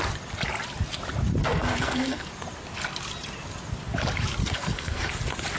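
Feet wading and splashing through shallow muddy water, loudest about a second in, then crackling rustles and snaps of dry grass and brush as the wader steps out of the ditch and walks off.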